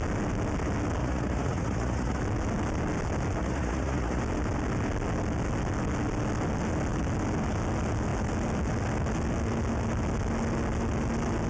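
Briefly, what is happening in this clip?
Snowmobile underway at a steady speed: the engine runs under a loud, even rushing noise, its pitch shifting slightly up and down a few times.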